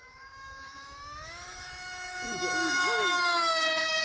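Small remote-control model plane's motor whining as it flies close by, rising in pitch about one and a half seconds in and growing louder to a peak near the end, then dipping slightly in pitch.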